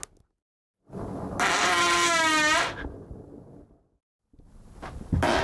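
A man breaking wind, one long pitched fart of about a second and a half whose tone sags slightly towards its end.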